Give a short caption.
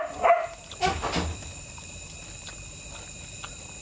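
A dog barking in short calls: a quick run of several barks.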